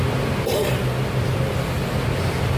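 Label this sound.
cough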